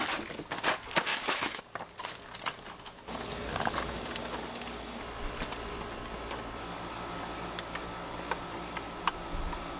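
Loaded Gorilla hose reel cart clattering and clicking as it is wheeled along, with dense rattling for about three seconds. It then gives way to a steady hum with occasional sharp clicks.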